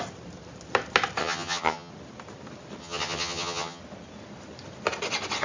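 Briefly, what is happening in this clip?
Small kitchen knife cutting raw salmon on a plastic cutting mat: faint quick taps and scrapes of the blade against the board, in short runs of several strokes with pauses between them.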